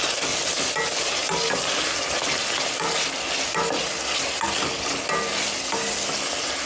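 Chopped onion, green pepper, garlic and bay leaves sizzling in corn oil in a stainless steel pot while a wooden spoon stirs them, knocking against the pot about every second with a short metallic ring. The onion is sautéing toward translucent.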